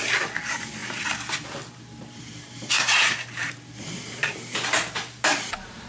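A sheet of stiff white paper being handled and flexed on a cutting mat: rustling and crinkling in several bursts, with a sharp tap a little after five seconds in.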